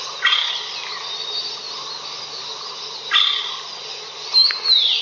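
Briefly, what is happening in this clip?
Philippine trogon calling.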